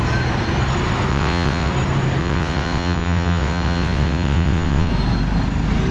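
Steady street traffic noise: engines of passing cars and motorbikes rumbling in a narrow lane.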